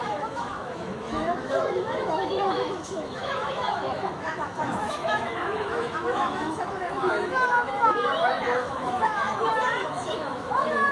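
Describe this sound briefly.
Several people talking at once: overlapping chatter that runs on without a break.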